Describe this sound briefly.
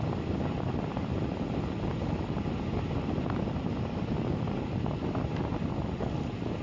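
Steady wind rush buffeting a bike-mounted action camera's microphone while the bicycle coasts downhill at about 37 mph.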